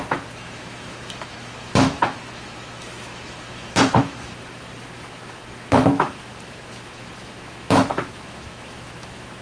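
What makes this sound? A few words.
sledgehammer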